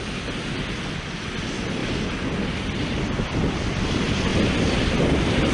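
Wind buffeting an outdoor microphone: a steady rushing noise that starts abruptly and slowly grows louder.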